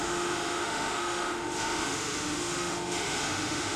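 Benchtop spindle sander running with a steady motor hum, its sanding sleeve grinding against wood with a hiss that breaks off briefly twice.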